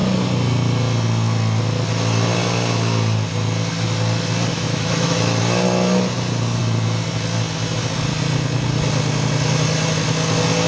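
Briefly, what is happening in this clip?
MV Agusta F3 675 three-cylinder engine heard onboard with wind rush.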